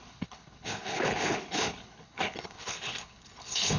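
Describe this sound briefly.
Small knife slitting the packing tape and cardboard of a shipping box, in short, irregular cutting and scraping strokes.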